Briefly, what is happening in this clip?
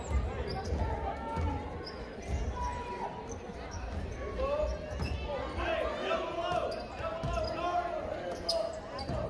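Basketball dribbled on a hardwood gym floor, with repeated thuds, under continuous crowd chatter and shouts, echoing in the gymnasium.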